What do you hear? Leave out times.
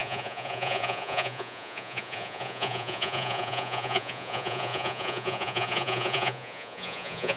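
Hand file rasping in quick repeated strokes across a metal airsoft AEG inner barrel held in a small vise, filing away the thin bridge over the hop-up window cutout.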